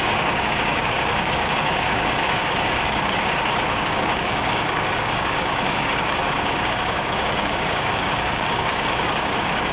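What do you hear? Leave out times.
Heavy diesel truck engines running, a steady loud drone.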